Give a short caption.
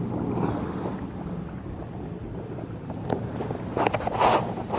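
Water moving around a wooden canoe on a shallow, muddy river, with wind on the microphone.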